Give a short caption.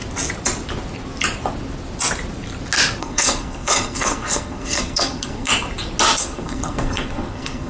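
Eating snow crab legs by hand: a string of short clicks, cracks and mouth smacks as the shells are broken and the meat is sucked out.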